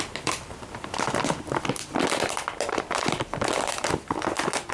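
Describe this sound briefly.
Plastic biscuit packet being crinkled and squeezed in the hands: dense, rapid crackling that goes on with only brief lulls.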